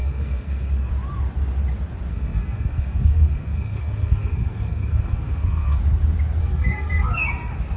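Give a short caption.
Birds calling on and off over a steady low rumble.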